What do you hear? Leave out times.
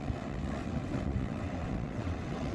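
Wind buffeting the microphone over a steady outdoor rush.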